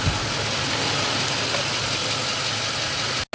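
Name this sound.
ambulance engine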